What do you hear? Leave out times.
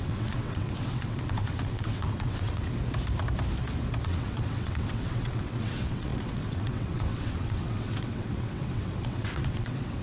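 Typing on a laptop keyboard: quick, irregular keystrokes in runs with short pauses, over a steady low hum.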